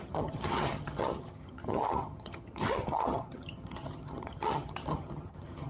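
Zipper of a hard-shell suitcase being pulled shut along the case in a series of short, uneven tugs, the loudest about three seconds in.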